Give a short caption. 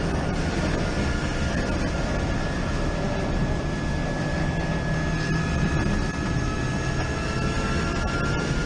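Onboard sound of the Forze hydrogen-electric race car at speed: the electric drivetrain whines over wind and road noise.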